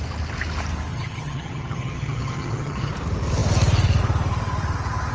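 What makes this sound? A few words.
motorcycle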